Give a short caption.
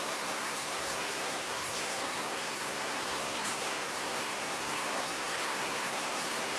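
Steady rain falling on palm fronds and foliage: a continuous, even hiss of many drops.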